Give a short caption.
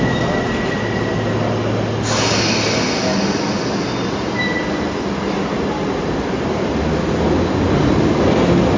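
London Underground Piccadilly line train pulling out of the platform.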